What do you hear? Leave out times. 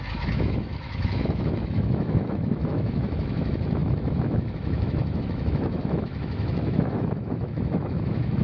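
John Deere 2840 tractor's six-cylinder diesel engine running, loud and uneven in level.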